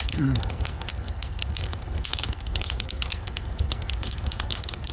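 Wood campfire crackling with many sharp pops, mixed with the crinkle of a foil freeze-dried meal pouch being handled while eating.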